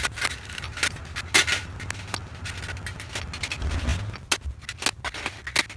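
Small hammer tapping a copper strip flat against a concrete floor: rapid, uneven metallic taps, several a second, working along the strip.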